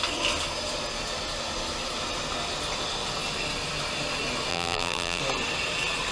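Shower water running steadily.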